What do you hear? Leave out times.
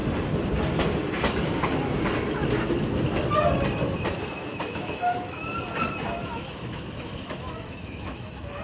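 Passenger coaches rolling past, their steel wheels clicking over rail joints with a rumble.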